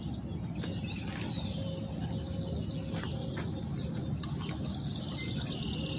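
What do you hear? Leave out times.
Small birds chirping and trilling now and then over a steady low outdoor rumble.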